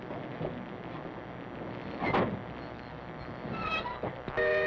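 Narrow-gauge steam locomotive whistle giving one short blast of several tones near the end, cut off suddenly, over rough, noisy train sound with a sharp loud burst about halfway through.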